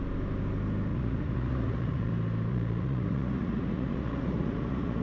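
John Deere 2755 tractor's four-cylinder diesel engine running, heard from inside the cab, its pitch stepping up twice as the engine speeds up while the tractor is driven.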